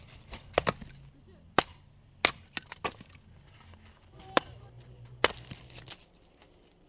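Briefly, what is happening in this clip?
Hatchet chopping and splitting birch firewood.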